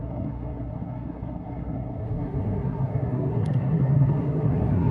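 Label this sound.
bus engine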